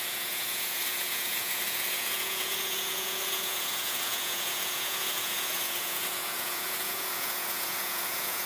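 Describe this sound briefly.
MPCNC router spindle running steadily while a fine engraving bit carves into MDF, a continuous hissing whine. Short whining tones come and go as the machine's stepper motors move the cutter.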